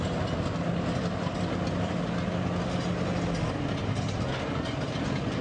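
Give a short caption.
Engines of small vintage farm tractors running at a slow, steady drive pace as they pass, a low drone over the chatter of spectators.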